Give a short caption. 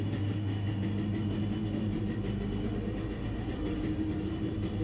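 Yamaha jet ski engine idling steadily out of the water, running for a fresh-water flush that rinses salt from its cooling passages.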